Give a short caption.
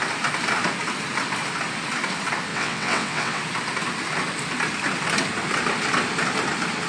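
Typhoon rain falling steadily.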